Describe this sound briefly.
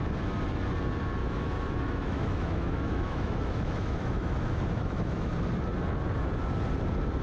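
A 2023 Polaris RMK Pro 850's two-stroke snowmobile engine running hard on a climb, its pitch rising and falling with the throttle, with wind noise on the microphone.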